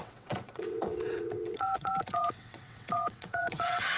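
Telephone dial tone for about a second, then touch-tone keypad beeps as a number is dialled: three beeps, a short pause, then four more.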